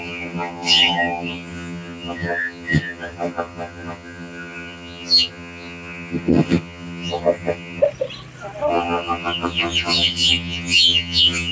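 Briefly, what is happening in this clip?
A flock of hens clucking in short, irregular calls.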